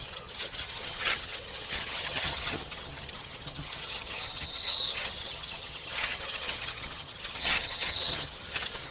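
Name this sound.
birds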